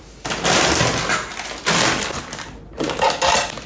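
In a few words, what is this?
kitchen containers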